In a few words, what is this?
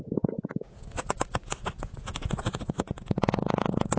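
sand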